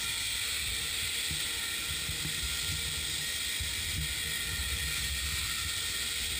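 Radio-controlled helicopter flying aerobatics, its motor and rotors giving a steady high whine, with low irregular rumbling on the microphone.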